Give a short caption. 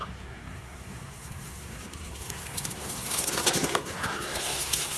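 ECX Amp MT electric RC monster truck driving over concrete, grass and dry leaves.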